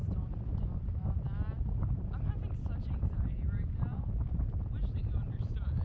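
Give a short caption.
Wind buffeting the microphone of a camera up on a parasail, a steady low rumble, with faint voices now and then.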